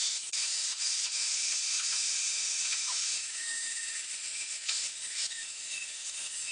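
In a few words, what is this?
angle grinder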